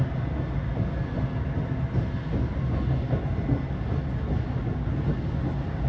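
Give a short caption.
Afrosiyob high-speed train, a Spanish-built Talgo, running at speed, heard from inside the passenger car.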